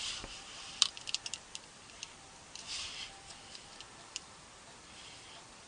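Scattered light clicks and short rustles from small brake parts being handled by hand, with a quick run of clicks a little over half a second in.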